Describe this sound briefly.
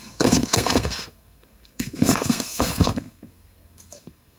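Books being handled and slid against each other on a crowded bookshelf: four bursts of scraping and rustling with small knocks.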